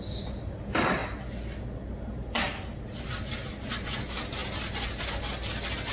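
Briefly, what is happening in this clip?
Spice containers handled over a cooking pot.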